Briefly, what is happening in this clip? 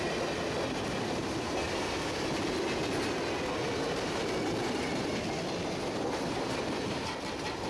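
Cars of a long passenger and flatcar train rolling past at speed close by: a steady, loud noise of steel wheels running on the rails, unbroken throughout.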